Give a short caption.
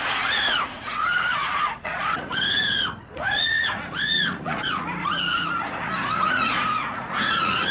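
A woman screaming over and over in short, high shrieks, a horror-film soundtrack scream.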